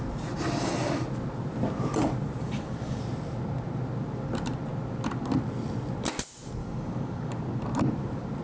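Pneumatic brad nailer shooting brads into cedar boards: sharp shots, a quick pair past the middle, a single shot, then another pair near the end. Fainter clicks and tool handling come before them.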